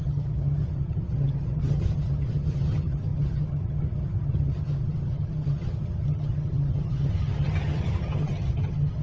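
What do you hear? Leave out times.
Car driving, heard from inside the cabin: a steady low rumble of engine and tyres.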